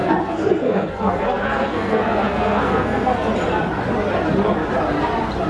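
Several people talking at once: steady indoor restaurant chatter, with no single voice standing out.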